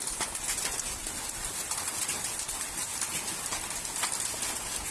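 Rain mixed with hail falling on a garden, a steady hiss dotted with many small sharp ticks of hailstones striking; the stones are reckoned at up to about 20 mm.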